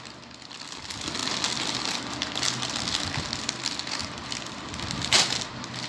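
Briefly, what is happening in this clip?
Clear plastic packaging bag crinkling and rustling as it is handled and opened, with sharp crackles.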